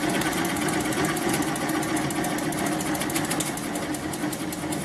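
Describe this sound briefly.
Small homemade oscillating (wobbler) steam engine running steadily under steam from its burner-fired boiler, a fast, even mechanical ticking rhythm. It is running smoothly now that it has been de-bugged.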